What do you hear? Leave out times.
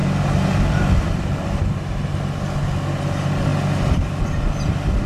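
Diesel engine of a tracked hydraulic excavator running steadily.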